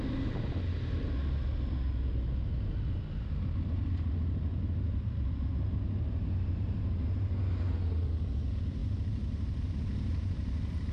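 Onboard sound of an Aprilia Tuareg 660's parallel-twin engine running steadily at low speed, a low rumble with road and wind noise over it.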